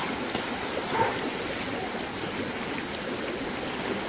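Shallow river rushing over rocks, a steady wash of flowing water.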